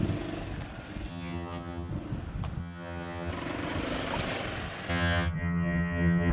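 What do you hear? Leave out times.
Outdoor vehicle sound with a steady noisy rumble.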